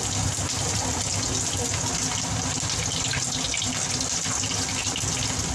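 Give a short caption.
Hot oil sizzling and crackling steadily around Maggi noodle patties shallow-frying in a pan.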